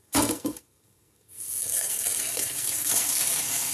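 A brief clatter of a couple of knocks, then from about a second and a half in a steady rush of warm water being poured into a pot full of chopped vegetables.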